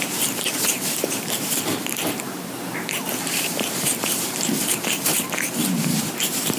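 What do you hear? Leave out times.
Kitten grooming close to the microphone: a rapid run of small wet tongue clicks and rasps as it licks its paw and washes its face.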